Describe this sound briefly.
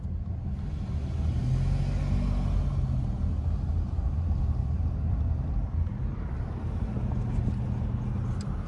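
Car engine and tyre noise heard from inside the cabin while driving, a steady low rumble.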